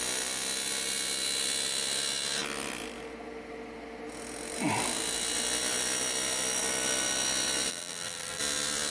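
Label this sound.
engraving tool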